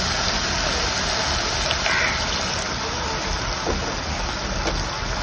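A pan of broccoli, tomato and onion sizzling and simmering with a steady hiss, a little water just added to it, with a couple of faint clicks.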